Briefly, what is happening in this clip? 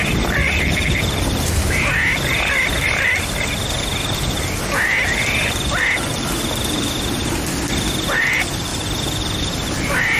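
Frogs croaking in rapid pulsed calls over steady rain.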